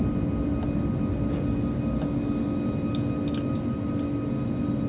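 Airliner cabin noise in the climb after takeoff: the steady low rumble of the Airbus A340-600's four Rolls-Royce Trent 500 engines and the airflow over the fuselage, with steady droning tones over it.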